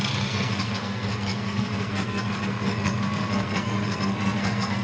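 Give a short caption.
Abdullah AE-900A dough kneader's electric motor running on a test run with the kneading blade turning in the empty plastic bowl: a steady hum.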